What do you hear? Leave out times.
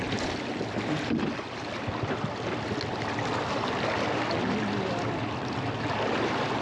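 Water lapping against a small boat's hull, with wind on the microphone.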